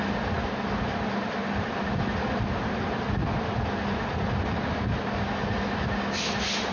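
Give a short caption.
Steady mechanical hum and hiss with a few irregular low thumps. A handful of brief, high scratchy sounds come from a marker writing on a whiteboard.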